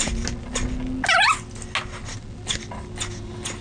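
A foam grip cover being pushed and twisted onto a soapy motorcycle throttle grip: soft rubbing and scuffing, with one short wavering squeak a little over a second in as the foam drags on the grip.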